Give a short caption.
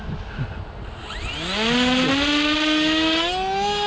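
Wind on the microphone.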